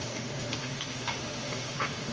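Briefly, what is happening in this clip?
Chopped onion and garlic sizzling in hot oil in a nonstick wok: a steady hiss with scattered pops and crackles.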